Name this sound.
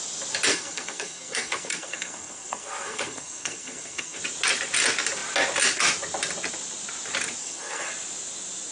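screwdriver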